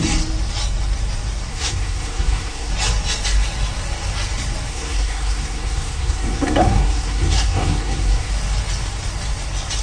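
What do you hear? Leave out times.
Finely diced onion and bell pepper sizzling gently in olive oil in a cast-iron skillet, sautéing until translucent, as a sofrito. A wooden spoon scrapes and taps against the pan now and then as it is stirred.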